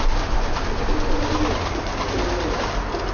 Halit Al Dir St, Nazareth, Israel - Pigeon fight
Flock of pigeons ruffling their wings trying not to slip off of wet plywood
מחוז הצפון, ישראל